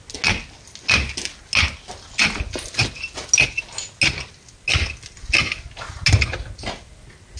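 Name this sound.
footsteps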